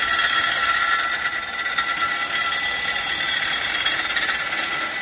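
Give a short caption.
Lathe running while a cutting tool grinds a spinning block of pink rock salt into a candle holder. It makes a steady scraping, grinding sound with a high whine held throughout, swelling and easing a little as the cut goes on.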